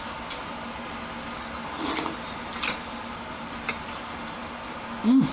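Mouth sounds of eating seafood: a few wet clicks and smacks as a piece is put into the mouth and chewed. Near the end comes a short, loud hummed "mmm" that rises and falls.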